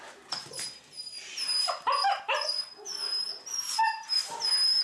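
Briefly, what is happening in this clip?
A puppy yipping and whining over and over as it tugs at a rag.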